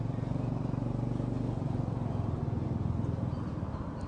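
Low engine hum of a passing motor vehicle, swelling in, holding steady, then fading near the end.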